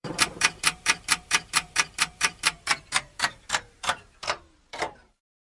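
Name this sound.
clock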